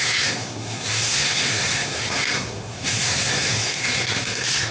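Tamebella ZaZa double-sided detangling brush pulled through type 4 coily hair in several strokes, each a crackling, rasping swish. It has a pulling sound that she fears is tearing her ends, though she allows it may not be doing much pulling and the ends may just need a trim.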